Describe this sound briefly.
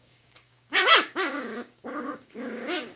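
Jack Russell terrier growling in short repeated bouts while attacking a hairbrush, with sharp barks breaking in.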